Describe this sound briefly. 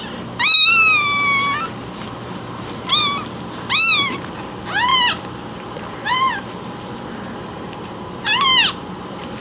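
Newborn kitten, about one week old, mewing over and over in thin, high-pitched cries that rise and fall in pitch.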